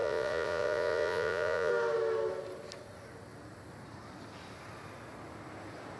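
A multi-tone whistle sounds one long, loud chord of several notes for about two and a half seconds, then cuts off, over steady background noise.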